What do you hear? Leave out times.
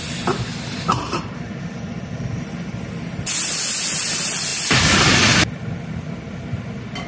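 Stainless steel pressure cooker venting steam through its weight valve.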